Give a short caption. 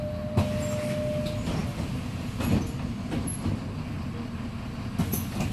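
Interior of a MAZ 103.485 city bus with its Mercedes-Benz diesel engine running, a steady low rumble.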